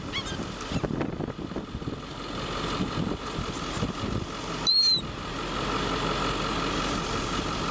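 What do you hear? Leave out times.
Steady, loud rumbling of wind and motor noise. A few short, high calls from the gulls flying overhead cut through it.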